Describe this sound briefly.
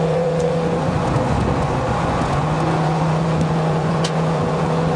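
Dodge Ram SRT-10 pickup's V10 engine under way on a track.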